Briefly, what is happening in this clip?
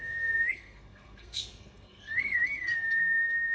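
Cockatiels whistling.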